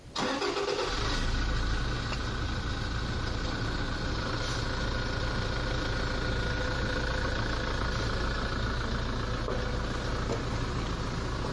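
A vehicle engine cranks briefly and catches about half a second in, then idles steadily with a low hum.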